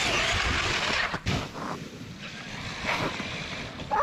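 Traxxas X-Maxx 8S RC monster truck's brushless electric motor whining at full throttle as its tyres churn through snow, then a sharp thud about one and a half seconds in. Near the end a child gives a loud, rising excited shriek.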